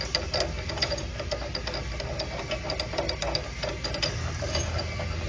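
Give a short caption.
Light metallic clicking and ticking from a trailer hitch ball being spun by hand to thread its nut and lock washer onto the shank under a steel hitch plate.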